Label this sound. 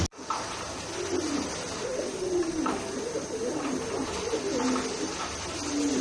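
pigeon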